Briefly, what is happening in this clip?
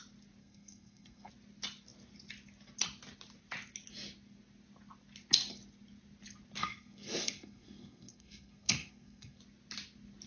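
Crab legs being cracked and picked apart by hand, with irregular sharp shell cracks and snaps scattered through, plus wet chewing of the crab meat.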